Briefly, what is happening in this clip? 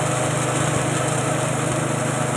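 Small 6.5 hp petrol engine running steadily under load, driving the grinding mill of a 3-in-1 feed machine as ground meal pours out of its chute.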